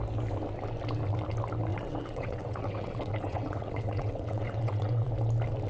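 Thick chicken curry boiling in an aluminium cooker pot: a dense run of small bubbling pops and crackles over a steady low hum.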